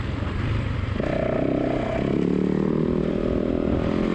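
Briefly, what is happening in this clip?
Yamaha WR-F four-stroke single-cylinder enduro motorcycle being ridden, its engine note rising and falling as the throttle opens and closes, with several sharp revs.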